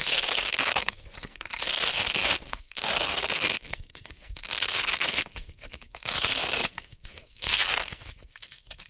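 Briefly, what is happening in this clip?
Velcro hook-and-loop circles peeled apart over and over close to the microphone.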